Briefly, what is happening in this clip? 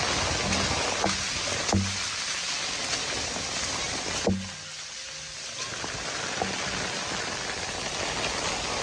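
Heavy rain falling steadily on the ground and trees.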